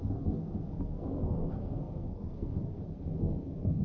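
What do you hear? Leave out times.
Long rolling thunder from a thunderstorm.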